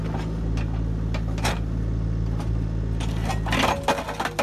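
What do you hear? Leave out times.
Mini digger's diesel engine running steadily while its hydraulic pulveriser jaws crush a concrete post, with sharp cracks and crunches as the concrete breaks.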